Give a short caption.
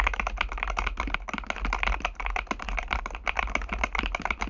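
Fast, continuous typing on a Varmilo Minilo75 HE keyboard: magnetic (Hall-effect) linear switches under PBT Cherry-profile keycaps, in an aluminium-plate, tray-mount case.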